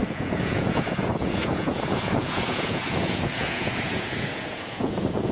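Wind buffeting the microphone over the steady running of truck engines, with a hissing swell about halfway through.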